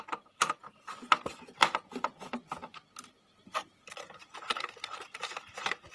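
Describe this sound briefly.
Irregular clicks, knocks and scrapes of a screwdriver working screws out of an amplifier's chassis.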